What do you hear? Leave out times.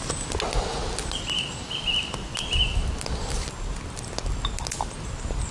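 Ground coffee being spooned into the metal filter basket of an aluminium moka pot: scattered light taps and clicks of a wooden spoon and metal parts.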